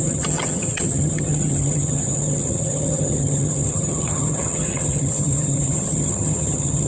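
Insects trilling steadily at one high pitch, with a couple of sharp clicks about half a second in.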